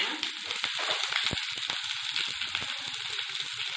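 Chopped onions and green chillies sizzling in hot oil in a stainless-steel kadai, a steady hiss with a couple of sharp pops, one about one and a half seconds in and one near the end.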